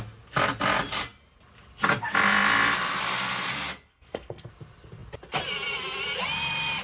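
Cordless drill driving fasteners into a wall bracket: a few knocks, then a steady run of about two seconds that stops suddenly, then a second run whose pitch dips and rises.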